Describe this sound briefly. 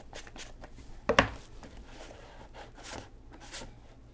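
Screw-top lid of a plastic slime tub being twisted and handled, with irregular scratchy rubbing and clicks of plastic on plastic.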